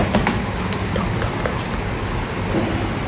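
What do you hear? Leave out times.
White cardboard phone box being handled as its sleeve and lid come off.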